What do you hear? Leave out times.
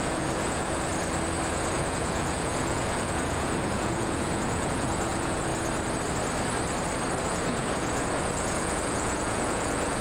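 City street traffic: a steady, unbroken wash of passing motor vehicles.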